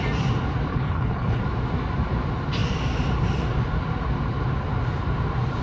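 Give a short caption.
Kintetsu 6820 series electric commuter train heard from inside the front car: a steady low rumble.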